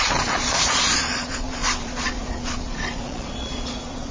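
Light rustles and soft taps of a pen against a paper worksheet as the page is handled, mostly in the first two seconds, then a faint steady hum.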